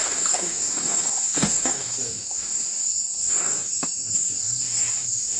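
A chorus of crickets and other insects calling in a steady, high-pitched drone, with a sharp click about one and a half seconds in and another near the middle.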